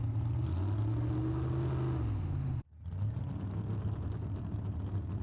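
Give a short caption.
Pulling tractor's engine at full throttle, hauling a weight-transfer sled, its pitch slowly climbing.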